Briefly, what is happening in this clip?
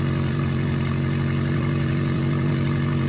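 BMW M5 F90's twin-turbo V8 cold-starting.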